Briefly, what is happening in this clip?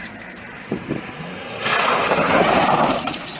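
A car revving hard and skidding on gravel, with loud bursts of tyre and stone noise.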